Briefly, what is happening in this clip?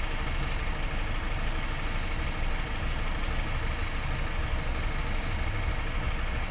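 Steady low rumble of a running motor vehicle engine, with a few faint clicks.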